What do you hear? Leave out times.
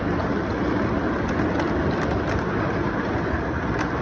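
Model train cars rolling along the track, a steady rolling rumble with irregular light clicks from the wheels over the rail joints, over a steady background noise.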